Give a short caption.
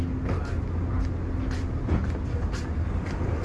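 Steady low hum of a passenger ferry's machinery running at the dock, heard inside the cabin, with a few light knocks.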